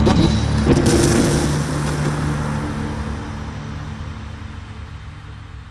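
The closing tail of a phonk track: a steady low drone left after the beat stops, with a sharp click about a second in, fading out slowly over the whole stretch.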